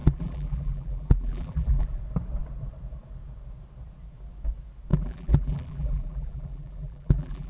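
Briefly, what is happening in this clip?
Distant aerial firework shells bursting.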